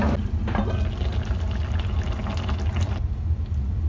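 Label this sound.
boiling pot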